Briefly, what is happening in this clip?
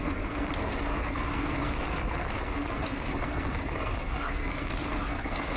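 Mountain bike descending a dirt singletrack at race pace: a steady rushing rumble of tyres on the trail, with frequent knocks and rattles from the bike over bumps and roots.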